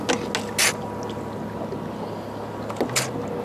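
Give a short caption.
Water splashing and trickling around a kayak.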